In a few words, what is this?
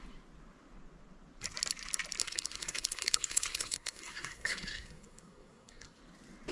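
fly reel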